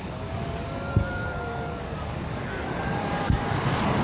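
Fireworks heard from a distance: two sharp booms of shells bursting, about a second in and again about three and a half seconds in, the second louder. Faint whistling tones glide over a steady wash of background noise.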